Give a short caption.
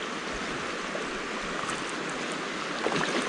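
Steady rush of a high, fast-flowing creek.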